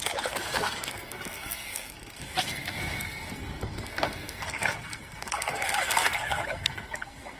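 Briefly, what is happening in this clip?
A fishing reel being cranked fast, its drag and gears ratcheting, while a bass is fought on the line.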